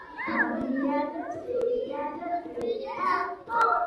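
Voices with rising and falling pitch, with a faint sharp click about once a second.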